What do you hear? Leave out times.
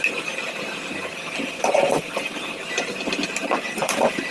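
Small clicks, taps and a brief clatter as a screwdriver turns a terminal-block screw to clamp a ferrule-ended wire and the plastic device is handled.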